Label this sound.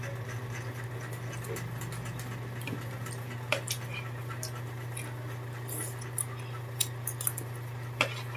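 cutlery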